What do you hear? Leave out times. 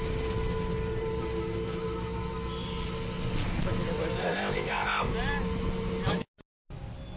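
Three-wheeled auto-rickshaw underway on the road.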